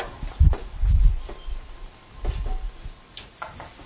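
A metal sheet pan sliding onto an oven rack and the oven door being shut, a few low thuds and knocks, followed by light footsteps and clicks.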